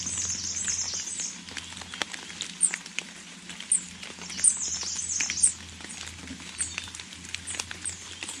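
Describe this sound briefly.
Sumatran niltava nestlings begging at the nest.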